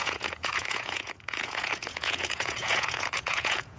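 GSI hand-cranked coffee grinder with a ceramic burr grinding whole coffee beans: a fast, dense crunching that stops near the end.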